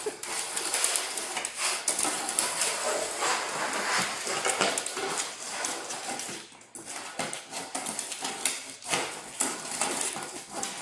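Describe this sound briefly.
A dog's food bowl clattering and scraping on a hardwood floor in irregular knocks as a golden retriever paws and noses it, trying to flip it over.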